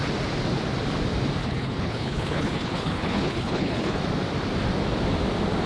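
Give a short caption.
Sea waves washing and breaking.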